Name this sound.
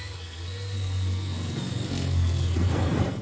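drill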